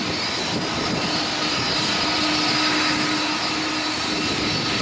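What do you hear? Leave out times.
Airbus A330's twin turbofan engines running at low power as the jet taxis, a steady jet whine with several held high tones over a rumble.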